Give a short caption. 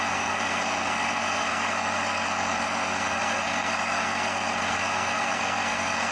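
Portable booster pack's built-in air compressor running steadily as it inflates a car tyre, the pressure creeping up from about 30 to 32 psi.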